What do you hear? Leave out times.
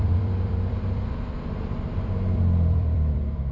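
Midland Red BMMO D9 double-decker bus's diesel engine pulling under load.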